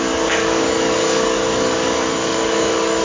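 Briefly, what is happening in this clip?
Air-powered Shelby tube extruder running as it pushes a soil core out of the tube.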